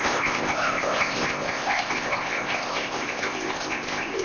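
Steady applause from a roomful of people, many hands clapping at once.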